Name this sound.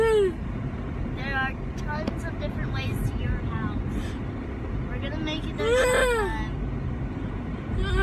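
car interior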